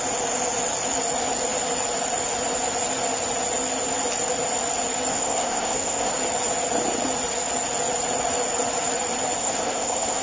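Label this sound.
insects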